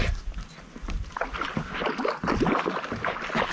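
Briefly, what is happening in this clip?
A hooked kokanee salmon splashing irregularly at the water's surface while it is reeled in on a spinning reel.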